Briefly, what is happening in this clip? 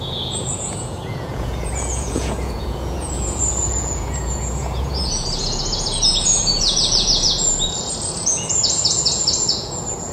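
Birds chirping and calling outdoors, with short high chirps and rapid trills.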